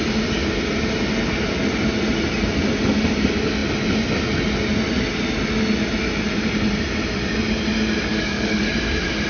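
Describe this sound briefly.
Class 159 EuroDual locomotive passing close with a block train of Faccns hopper wagons.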